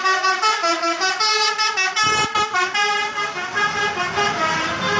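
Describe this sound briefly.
Basuri V3 multi-tone 'telolet' horn on a tour bus playing a rapid tune, its notes stepping quickly up and down in pitch.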